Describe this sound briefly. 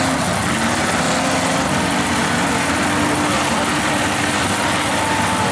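Engines of mud-racing trucks running hard at high revs as they race through a mud pit, their pitch wandering up and down.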